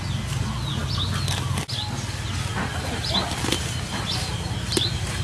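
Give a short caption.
Chickens and other birds calling in short chirps and clucks, scattered through, over a steady low rumble and a faint steady high tone.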